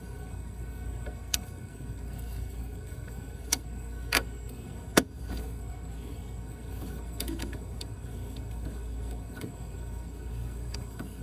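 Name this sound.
pliers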